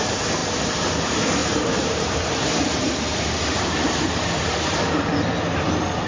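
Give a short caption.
Düwag GTW-D8 articulated tram running on street track: wheels rolling on the rails with a broad hiss.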